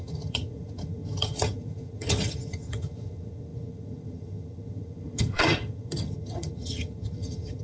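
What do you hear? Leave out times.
Scissors snipping through a paper ticket stub: a few separate short snips and clicks.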